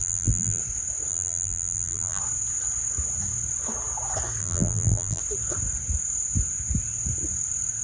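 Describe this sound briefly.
Insects droning steadily in a high-pitched, unbroken chorus. Scattered faint clicks and low knocks come through.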